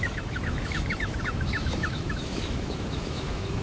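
Small birds chattering in a rapid run of short, high chirps, several a second, that stop a little past halfway, over a steady low rumble.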